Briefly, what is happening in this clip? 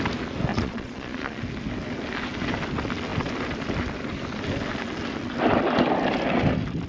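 Transition Spire mountain bike riding a dirt trail: a continuous rush of tyre and trail noise, full of small knocks and rattles from the bike going over the ground.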